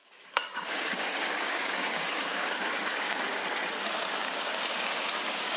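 A sharp click about half a second in, then goose stew cooking in a metal pot: a steady, even bubbling hiss.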